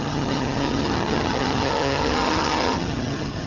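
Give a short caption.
Dirt-track race car engine running hard, heard from a camera mounted inside the car, its pitch rising and falling with the throttle.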